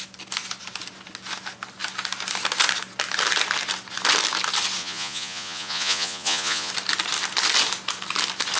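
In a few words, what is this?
paper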